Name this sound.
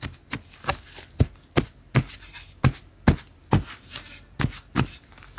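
digging tool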